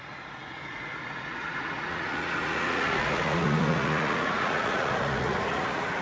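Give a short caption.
A road vehicle passing by.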